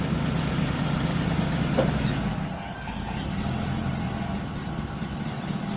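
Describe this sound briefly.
A 1996 Chevrolet Kodiak C5500 truck's 6.0-litre V8 gas engine running steadily.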